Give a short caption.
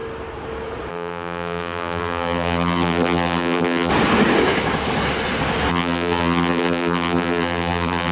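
Tokyo Metro 6000-series electric train running over a level crossing.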